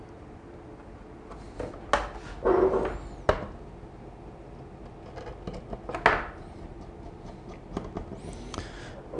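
Light handling noises: a few sharp clicks and short scrapes of wires and a screwdriver against plastic screw terminals, with soft rustling between them.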